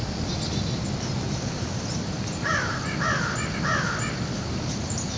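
A crow cawing three times in quick succession, each harsh call falling in pitch, with faint high chirps of small birds behind it.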